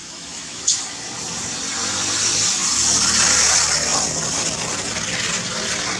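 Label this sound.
engine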